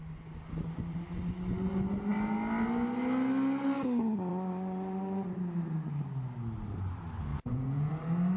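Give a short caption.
Honda Civic EP3 Type R's 2.0-litre four-cylinder through a Skunk2 Megapower R exhaust, driven hard past on the road. The engine note climbs in pitch, drops sharply at each gear change and climbs again, several times over.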